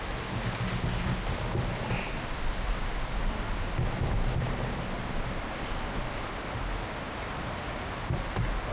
Amb - Bamboos creaking and rustling with the wind
A bamboo grove near the Anse Des Cascades (Reunion Island, St Rose). Bamboos creaks as they hit each others with the wind, their leaves rustle in the wind. The waves from the nearby Indian Ocean can be heard.
Multiple takes separated by silences.
Recorded with : Zoom H1 stereo mic (1st gen)